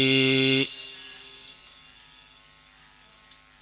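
A man's voice holding the final note of a chanted khassida line into a microphone, steady in pitch, cut off about a second in; its echo fades over the next second or so, leaving near silence until the next line.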